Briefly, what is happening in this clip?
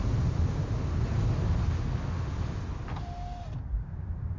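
Car interior at speed: a steady low road rumble.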